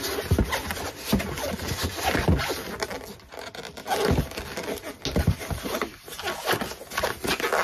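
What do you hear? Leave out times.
Inflated latex modelling balloons being tied and handled: irregular rubbing and crinkling of latex against latex and fingers, with a few short squeaks.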